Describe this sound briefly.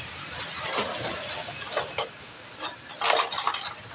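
Steel tyre tool clanking against a steel wheel rim while a tyre is worked on the rim during puncture repair.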